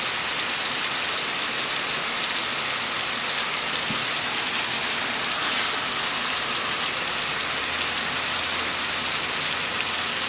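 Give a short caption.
Heavy rain falling steadily: an even, unbroken hiss of many drops.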